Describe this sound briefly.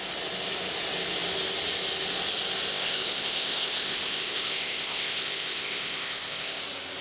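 GB Railfreight Class 66 diesel locomotive, with its EMD two-stroke V12, hauling a rail head treatment train of tank wagons as it approaches and passes.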